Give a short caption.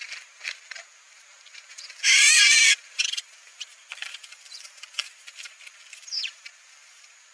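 Small birds at a seed feeder, house sparrows and a female northern cardinal.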